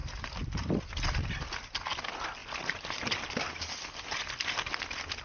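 Mountain bike clattering over a rough, rocky trail: a rapid, irregular run of knocks and rattles from tyres and frame striking rocks, over a steady low rumble.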